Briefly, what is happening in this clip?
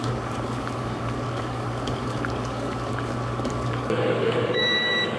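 Oden broth simmering in an open clay donabe pot: soft bubbling with many small pops over a low steady hum.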